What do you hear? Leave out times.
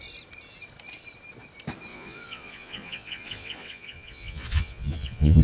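Evening bush ambience with birds calling.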